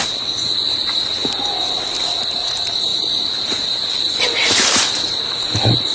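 Steady high-pitched insect chirring, such as crickets. About four and a half seconds in comes a rustle of footsteps in dry leaf litter.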